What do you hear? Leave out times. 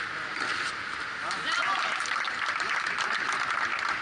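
Outdoor clay-court tennis match: a steady background hiss with a few isolated sharp hits of racket on ball.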